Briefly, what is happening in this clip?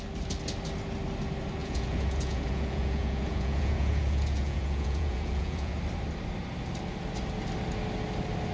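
Scania N94UB single-decker bus on the move.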